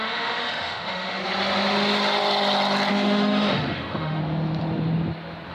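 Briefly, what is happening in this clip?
A rallycross car passing close by at speed.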